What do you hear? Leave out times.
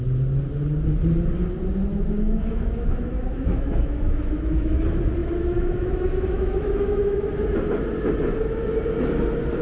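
Metro train's traction motors whining as the train accelerates, heard from inside the passenger car.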